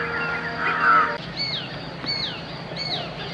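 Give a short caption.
Dawn chorus of many birds chirping and calling over one another.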